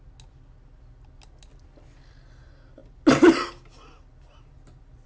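A person coughs once, a short double burst about three seconds in, the loudest thing here. Before it come a few faint clicks of a computer mouse.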